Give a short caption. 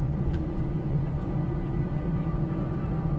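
Jet airliner cabin noise while taxiing.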